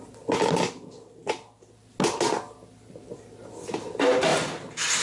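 Handling sounds at a countertop toaster oven. A sharp metallic clank about one and a half seconds in is the loudest sound. Softer scraping and rustling follow near the end as a bagel half is set onto the oven's wire rack.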